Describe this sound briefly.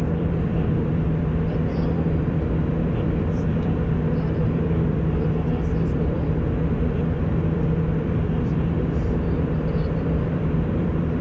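Steady drone of a jet airliner's engines and rushing air heard from inside the passenger cabin in flight, with a constant low hum under it.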